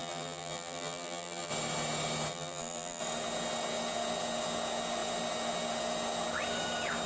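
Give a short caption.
X2 mini mill with a scratch-built servo-driven 4th axis turning an aluminum part with a carbide insert.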